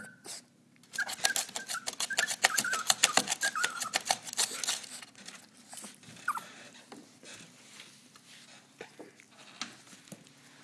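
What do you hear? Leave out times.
White Pomeranian puppy whining.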